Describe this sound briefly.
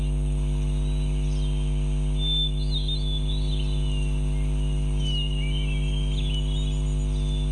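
Background nature ambience.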